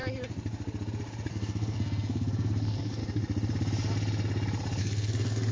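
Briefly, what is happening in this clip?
Four-wheeler (ATV) engine idling steadily.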